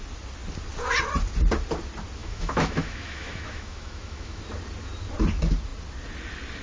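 A cat gives a short meow about a second in. Then comes a run of knocks and thumps as it scrambles down a carpeted cat tree, with the loudest thump about five seconds in.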